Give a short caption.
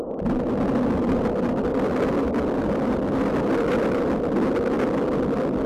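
Close thunder from a nearby lightning strike.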